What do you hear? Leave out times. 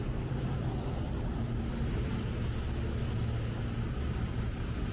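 Steady road traffic noise: a continuous low rumble of vehicle engines and tyres, with no single event standing out.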